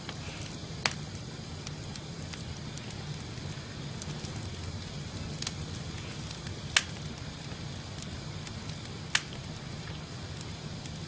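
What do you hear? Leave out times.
A quiet wood fire crackling: sparse, irregular sharp pops over a low steady hum.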